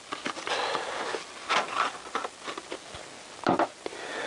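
A small packet crinkling and rustling as a new motorcycle fork oil seal is taken out of it by hand, with a sharp click about three-quarters of the way through.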